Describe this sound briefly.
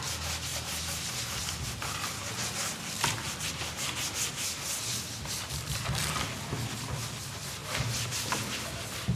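Scouring pad scrubbing wet, soapy, rust-stained motorcycle body panels and frame parts: fast, rasping rubbing strokes.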